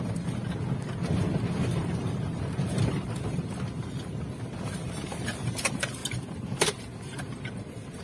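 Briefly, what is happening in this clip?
Inside the cabin of a Toyota Hilux Revo pickup driving slowly over a rutted dirt track: a steady low engine and road rumble.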